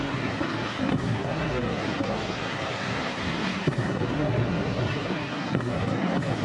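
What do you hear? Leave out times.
Aerial fireworks display: shells launching and bursting overhead.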